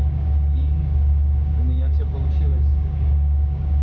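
Steady low engine drone of a passenger ferry heard inside its cabin, with a constant thin hum above it; a young man's voice speaks quietly over it.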